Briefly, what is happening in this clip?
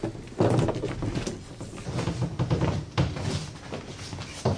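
Irregular knocks, thumps and rustling from handling an extension cord in a small wooden room, with a few sharper clicks spread through.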